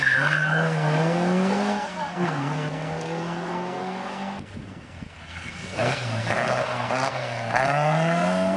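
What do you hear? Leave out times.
Historic rally cars' engines revving hard as they drive through a junction on a tarmac stage, the pitch climbing and dropping with each gear change and lift. Several cars pass in turn, each cut off abruptly.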